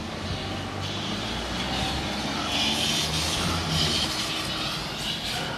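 A motor vehicle engine running, swelling louder about half a second in and fading again toward the end, like a vehicle passing.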